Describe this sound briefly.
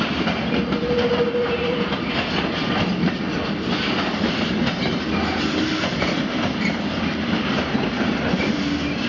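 Train passing close by: a steady, loud rumble of wheels on rail with clickety-clack.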